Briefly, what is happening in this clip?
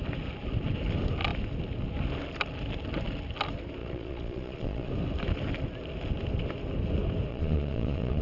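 Mountain bike rolling fast downhill on a dirt trail: wind rushing over the action-camera microphone, tyres on dirt and the bike rattling and knocking over bumps.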